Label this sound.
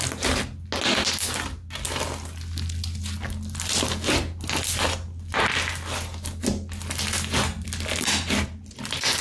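slime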